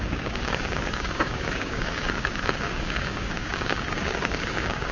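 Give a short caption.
Water drops pattering steadily over an even hiss.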